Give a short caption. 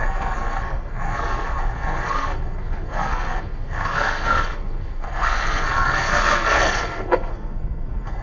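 1/18-scale brushless RC rock crawler's motor and drivetrain whining in repeated bursts as it is driven, the pitch rising and falling with the throttle.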